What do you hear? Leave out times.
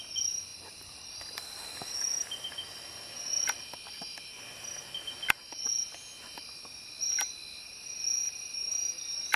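Night insects chirping in a chorus, several kinds at once.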